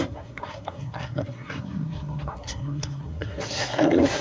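Noodles from a bowl of bakso soup being slurped into the mouth twice: briefly at the start, and again for about a second near the end, the loudest moment. Wet chewing sounds fill the gap between.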